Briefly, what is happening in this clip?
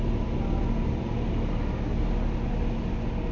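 Ship engines running: a steady low drone with a constant hum above it.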